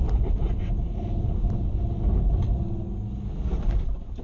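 Toyota FJ Cruiser's 4.0-litre V6 working hard as it crawls up a loose rocky slope on A-TRAC traction control, with tyres scrabbling and stones clicking and knocking under the wheels.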